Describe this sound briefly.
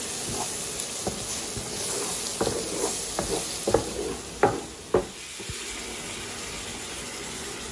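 Onions and ground spices sizzling in hot oil in a non-stick wok.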